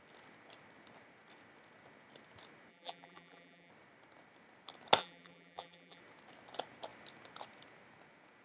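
Plastic Megaminx puzzle being turned by hand: irregular clicks and clacks as its faces are twisted, with one sharp, loud clack a little past halfway.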